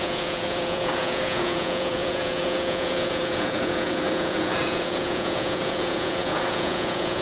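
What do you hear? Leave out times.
Electro-hydraulic forging hammer striking a red-hot workpiece with heavy blows.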